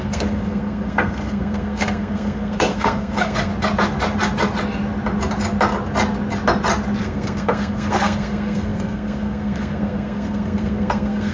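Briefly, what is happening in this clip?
Sheet-steel exhaust expansion chamber being handled and fitted against a tubular steel buggy frame and engine: scattered metal clinks, knocks and scrapes.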